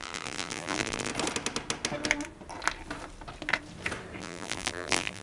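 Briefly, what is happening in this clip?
Irregular crackling and rustling, like dry material being crumpled, with many scattered sharp clicks over a low hiss.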